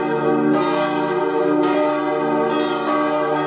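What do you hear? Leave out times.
Swinging church bells cast in 1888 by Rüetschi of Aarau, tuned E-flat, G, B-flat and E-flat, ringing in a continuous peal. Their strikes overlap over a steady low hum.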